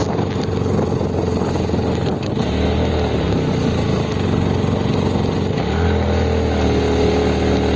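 Bajaj Pulsar NS 125's single-cylinder engine running under way, with the engine note strengthening in two steps, about two and a half and five and a half seconds in, as the bike picks up speed again.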